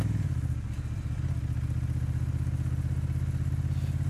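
Honda Rebel 1100's parallel-twin engine running under way, with a steady low pulsing note. The note dips briefly and shifts about half a second in, then settles again.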